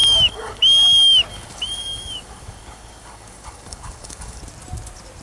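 Three short, steady, high-pitched blasts of a dog-training whistle signalling a young pointer in the field, the third blast fainter than the first two.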